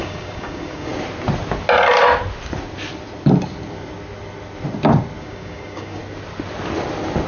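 A hand tool working the metal strike plate of a door frame, bending back the slightly dented plate so the latch can catch. About one and a half seconds in there is a half-second ringing metallic scrape, then two sharp knocks about a second and a half apart.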